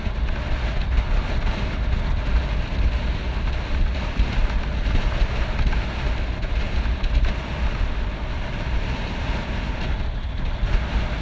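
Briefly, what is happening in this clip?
Steady wind noise buffeting a moving bicycle-mounted camera's microphone, mixed with the rush of road bike tyres rolling on cracked asphalt.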